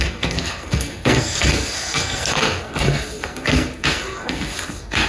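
Eating by hand from a steel plate: rice and curry being squeezed and scooped, with about half a dozen irregular taps and knocks of fingers against the metal plate.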